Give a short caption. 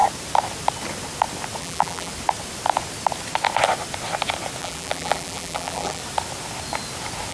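Irregular crackling and rustling of a person walking through grass, footsteps and stems brushing past, picked up close by a handheld phone.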